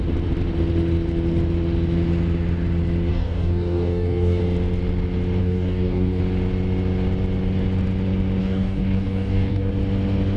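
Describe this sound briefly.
A sport motorcycle's engine running at road speed, heard from the rider's position with wind rush. Its pitch climbs slowly and steadily as the bike gathers speed.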